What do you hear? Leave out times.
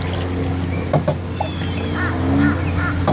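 Double-bladed paddle stroking through the water beside a plastic canoe.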